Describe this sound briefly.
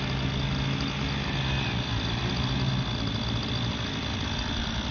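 Small petrol engine of lawn equipment running.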